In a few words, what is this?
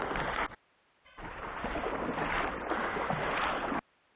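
wading water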